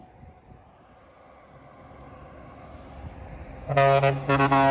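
Truck horn sounding two loud blasts near the end, the second a little longer, over a quiet low background.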